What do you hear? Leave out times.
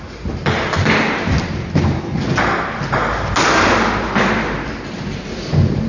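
Table tennis ball clicks and bounces at irregular intervals, echoing in a large hall.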